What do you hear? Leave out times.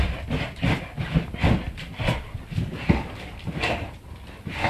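Bull terrier mouthing a tennis ball and moving about in a wicker basket.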